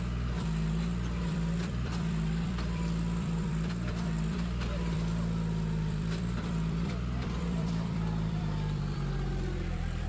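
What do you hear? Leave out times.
John Deere 5105 tractor's three-cylinder diesel engine working hard as the 4x4 tractor strains in deep sand.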